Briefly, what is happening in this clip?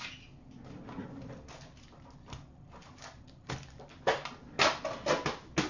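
A metal trading-card tin being emptied: its foil packs are tipped out onto a glass counter and the tin is handled and set aside. Scattered light rustling.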